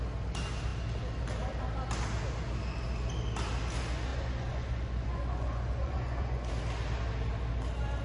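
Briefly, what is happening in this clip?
Badminton rackets hitting a shuttlecock during a doubles rally, sharp hits at irregular intervals over a steady low hum.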